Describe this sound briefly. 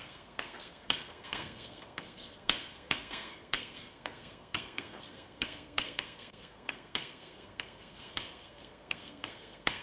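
Chalk writing on a chalkboard.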